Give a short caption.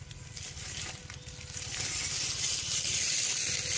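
Small MN90 RC off-road truck driving over dry forest leaf litter, its tyres crunching and rustling the leaves.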